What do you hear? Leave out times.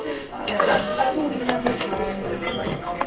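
A few scattered light clinks of glass on glass: a thermometer knocking against the test tube and beaker as it stirs chocolate in a water bath.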